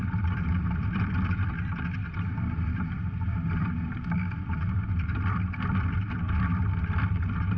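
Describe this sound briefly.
Off-road vehicle's engine running steadily as it drives along the trail.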